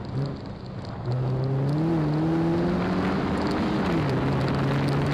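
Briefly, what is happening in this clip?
Rally car driven hard on a gravel stage: the engine runs under load while gravel and stones rattle and spray under the tyres.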